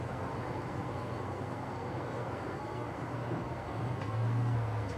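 A low steady mechanical rumble that swells about four seconds in, with a couple of faint clicks.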